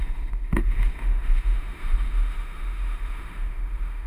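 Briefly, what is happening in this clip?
Mountain bike rolling fast down a dirt trail, heard from a camera on the rider: wind buffeting the microphone as a steady rumble, tyre and drivetrain noise, and a handful of sharp clacks as the bike hits bumps.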